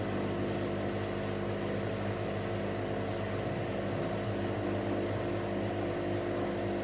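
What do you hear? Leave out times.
Whirlpool AWS 71200 washing machine's drain pump running steadily during the first drain, a hum of several steady tones.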